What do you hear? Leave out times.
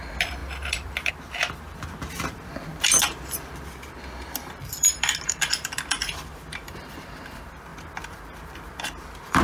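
Steel wrenches clinking and clattering on a router's collet nut and on the bench while the router bit is changed.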